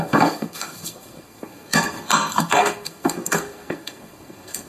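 Clicks and clatter of abrasive discs being handled and swapped on a flat-hone sharpening machine's platter, with the machine stopped: the 60-micron microfinishing film disc comes off and a 30-micron disc is set down in its place. About ten separate knocks, bunched near the start and around the middle.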